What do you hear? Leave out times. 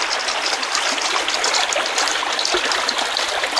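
Shallow stream running over stones and pebbles: a steady rush of trickling water.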